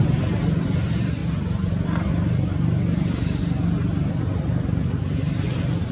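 Short, high, falling chirps repeated roughly once a second from a small animal, over a steady low hum.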